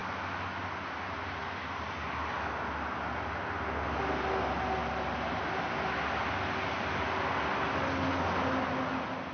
Poznan, overpass at Witosa freeway - above freeway
as usual heavy traffic on the freeway in both directions. all sort of sounds of passing cars. tires roar on the tarmac.